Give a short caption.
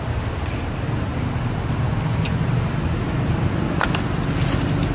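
Steady high-pitched drone of insects.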